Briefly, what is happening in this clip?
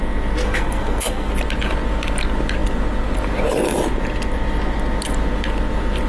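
Close-miked eating of marinated crab: small crunches, chewing and wet mouth noises, with about five louder short sucks as the crab shell is sucked at, over a steady faint electrical hum.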